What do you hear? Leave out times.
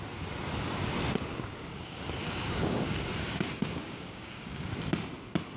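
Aerial firework shells bursting one after another.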